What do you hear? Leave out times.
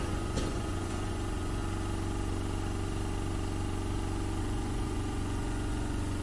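Steady electric motor hum at the sewing-machine workstation, with a few sharp clicks from the machine being handled.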